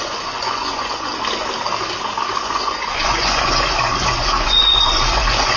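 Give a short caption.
Steady stream of water falling from a small cement fountain spout into a clay pot, trickling and splashing without a break.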